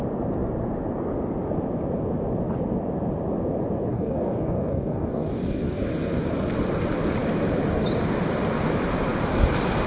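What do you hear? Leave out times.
River water rushing under and around a kayak, with wind buffeting the camera microphone.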